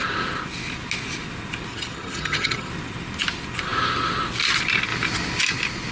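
Plastic parts of a Generations Toys Gravity Builder Mixmaster transforming robot figure being handled and moved, faint rubbing broken by several sharp clicks as pieces are shifted into place.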